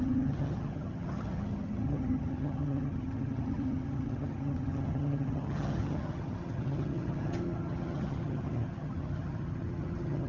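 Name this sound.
bus engine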